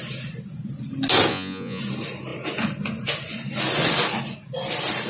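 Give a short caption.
Knife cutting soft idlis on a stone board: a few sharp clicks as the blade meets the stone.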